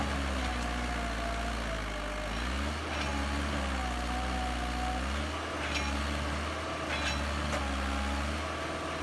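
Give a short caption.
Massey Ferguson 285 tractor's four-cylinder diesel engine labouring under load as it drags felled tree trunks.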